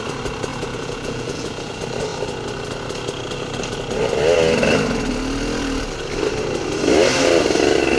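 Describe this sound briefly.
Off-road dirt bike engine being ridden along a trail, revving up and down again and again.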